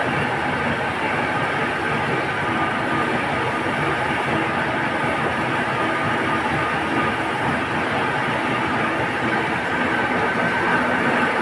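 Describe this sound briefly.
Large old lathe running, its cutting tool working across the face of a big rotating metal disc, with a steady, loud grinding noise.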